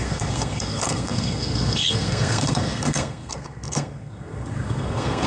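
Budgerigars giving a few short, high chirps, with brief sharp flutters as birds fly down to feed.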